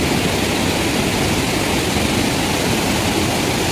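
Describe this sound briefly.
Waterfall and river rapids: a steady, unbroken rush of water pouring over rock ledges and churning through a gorge.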